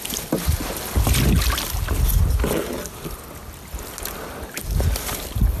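Splashing water and knocks from a small rowboat being worked on the water, coming in irregular surges, the heaviest about a second in and again near the end.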